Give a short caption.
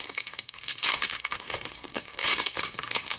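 Foil Pokémon booster pack wrapper crinkling and tearing as it is ripped open, in irregular crackles with a few louder rips.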